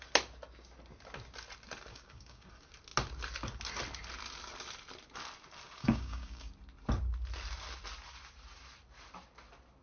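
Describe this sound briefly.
Clear plastic wrapping crinkling and rustling as it is handled and pulled off a cardboard keyboard box, with many small crackles.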